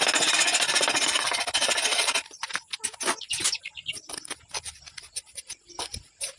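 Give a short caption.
Small hand trowel scraping and smoothing wet cement packed over a mould, in quick repeated strokes.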